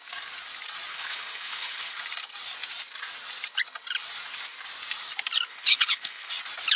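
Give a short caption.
100-grit sandpaper rubbed by hand along the rounded-over edge of a mahogany plank: a steady, scratchy hiss of sanding strokes.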